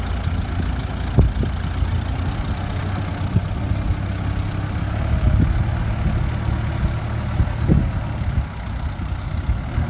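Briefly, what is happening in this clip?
Backhoe loader's diesel engine running steadily under varying load while it works a hydraulic bale clamp, with scattered sharp knocks and clunks from the clamp and loader arms handling a wrapped silage bale.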